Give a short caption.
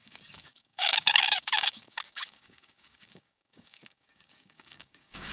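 Felt padding strips for a bed frame being pulled apart by hand.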